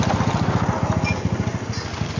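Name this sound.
engine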